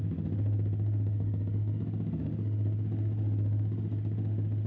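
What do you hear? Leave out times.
Yamaha Jupiter MX's single-cylinder four-stroke engine, stock bore with a PE28 carburettor, running through an RCB oval aftermarket racing muffler: a loud, low exhaust note with rapid firing pulses.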